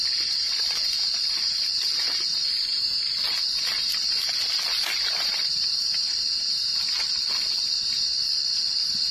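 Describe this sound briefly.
Steady high-pitched chorus of night insects such as crickets, holding one even pitch throughout.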